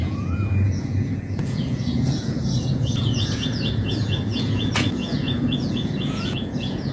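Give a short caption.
Birds chirping in the background: quick runs of short repeated chirps.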